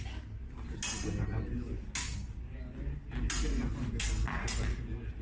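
Steel sidesword blades clashing in a fencing exchange: single ringing metallic clanks about a second apart, then a quick run of four or five clashes.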